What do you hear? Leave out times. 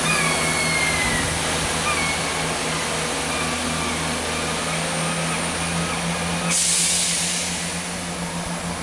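Class 170 Turbostar diesel multiple units: first a unit's diesel engines running with a steady low hum while its wheels squeal faintly on the curved track.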